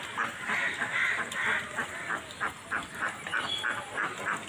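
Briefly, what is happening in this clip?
A flock of domestic ducks quacking.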